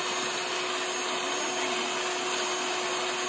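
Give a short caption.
Handheld electric mixer running steadily, its twin beaters whipping eggs in a stainless steel bowl until foamy. The motor whine holds one steady pitch.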